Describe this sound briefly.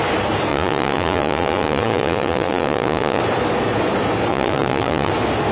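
Baby diaper production machine running: a loud, steady mechanical din with a faint steady hum tone running through it.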